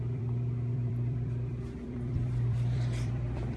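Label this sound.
machine hum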